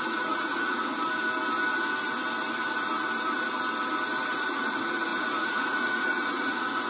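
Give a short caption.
Spray tan machine's turbine running steadily, blowing tanning solution through a handheld spray gun: a constant whirring hiss with a few held whining tones.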